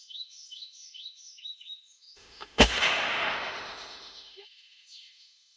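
Outro sting: birds chirping in quick, repeated falling notes, then a single loud gunshot a little over two seconds in that rings out and fades. Chirping carries on faintly for a couple of seconds after it.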